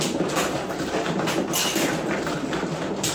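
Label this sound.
mahjong tiles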